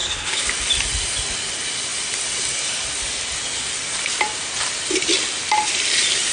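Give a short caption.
Wooden spatula stirring simmering soup in a clay pot, with quiet irregular knocks and bubbling, and small crackles from the wood fire beneath.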